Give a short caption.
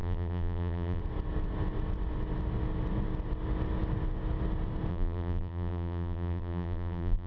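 Renault Mégane RS 265's turbocharged 2.0-litre four-cylinder engine cruising at a steady motorway speed, heard inside the cabin. A low engine hum sits under heavy, even road noise.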